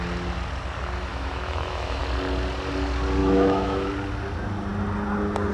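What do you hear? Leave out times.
Propeller-driven aerobatic biplane flying overhead.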